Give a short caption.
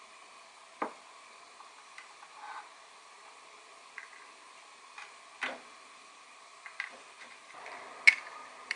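Scattered light clicks and knocks of wooden tableware and a wooden incense box being handled, over a faint steady hiss.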